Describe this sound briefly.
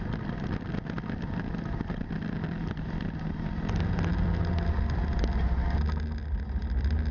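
A front-wheel-drive dirt-track race car's engine heard from inside the cockpit at racing pace, its revs falling and climbing again and again.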